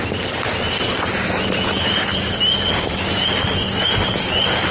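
Footsteps through grass, with a steady run of faint high chirps repeating about every half second from about two seconds in.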